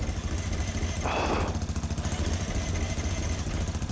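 Single-cylinder supermoto motorcycle engine idling steadily, with a short burst of noise about a second in.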